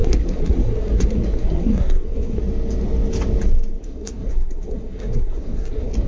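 Airliner cabin noise while the plane taxis: a steady low rumble with a constant hum and scattered light clicks. The rumble dips briefly a little past the middle.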